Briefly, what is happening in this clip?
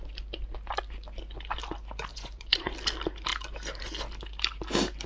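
Close-miked mukbang eating: wet chewing of glazed grilled eel and spicy instant noodles.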